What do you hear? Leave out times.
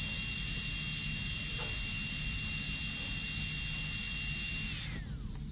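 High-speed dental drill handpiece running with a steady high whine as its bur cuts down a cusp of a plastic model maxillary first molar during an amalgam cavity preparation.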